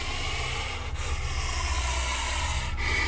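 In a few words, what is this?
snake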